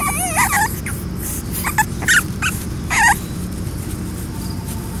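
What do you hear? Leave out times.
Eight-week-old Boston terrier puppies whimpering: a string of short, high-pitched cries that bend in pitch.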